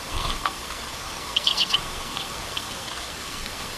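Common redpolls calling: scattered short high chips, with a quick run of four or five louder chips about one and a half seconds in. A soft low thump comes about half a second in.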